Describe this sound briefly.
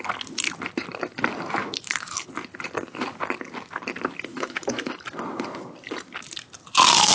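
Close-miked eating: a person chewing crisp food with repeated crunches.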